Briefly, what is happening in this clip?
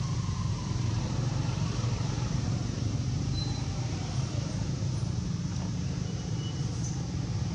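Steady low rumble of passing motor traffic, with a few brief high chirps.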